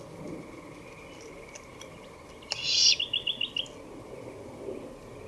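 Great horned owl nestling begging: two short, harsh, hissing screeches, one at the start and one about two and a half seconds in, the second followed by a quick run of about six clicks.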